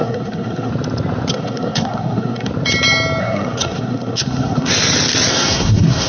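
A disposable lighter being struck again and again at a firecracker fuse: several sharp clicks spaced about half a second to a second apart. About five seconds in the fuse catches and hisses, with a low thump near the end.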